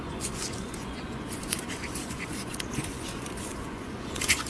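Wooden sliver scraping and scooping sticky tree resin off the bare wood of a trunk: soft, irregular scratches and small clicks, with a quick flurry near the end.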